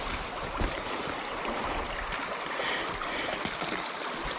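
Shallow river current running over rocks, a steady rushing, with a couple of brief knocks about a second in and near the end.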